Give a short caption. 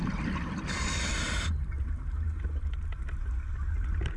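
A scuba diver's regulator breathing underwater, heard through a camera housing.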